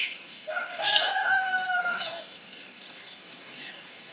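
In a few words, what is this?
rooster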